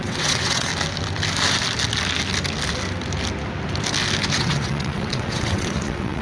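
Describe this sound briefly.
Plastic bag of dry cat food crinkling and rustling close to the microphone, a dense irregular crackle.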